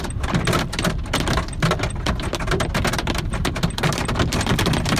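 Pea-sized hail pelting a car's windshield, heard from inside the cabin. It is an irregular patter of sharp ticks that grows denser toward the end.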